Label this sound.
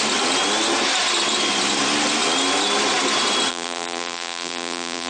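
car engine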